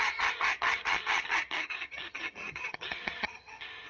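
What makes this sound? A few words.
duck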